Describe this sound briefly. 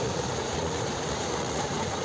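Rain-swollen stream water pouring over a small drop and rushing through a stone-walled channel: a loud, steady rush of falling and churning water.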